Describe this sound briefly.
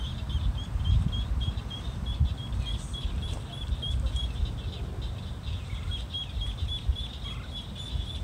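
Ducklings peeping.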